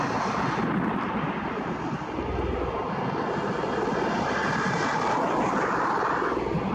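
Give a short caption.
Bell Boeing CV-22 Osprey tiltrotor flying low in helicopter mode, nacelles upright: the loud, steady noise of its two proprotors and turboshaft engines.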